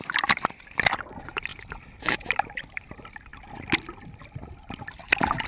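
A dog splashing into lake water, then irregular splashing, sloshing and gurgling as the camera dips in and out of the water at the surface.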